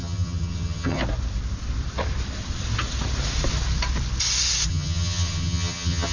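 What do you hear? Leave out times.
Paint spray gun laying clear coat.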